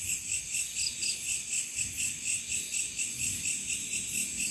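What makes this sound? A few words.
cricket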